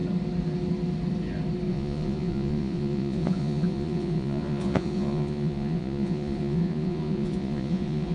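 Jet airliner cabin noise during taxi: a steady low rumble from the engines at idle with a constant whine over it, and two small clicks about three and a half and four and a half seconds in.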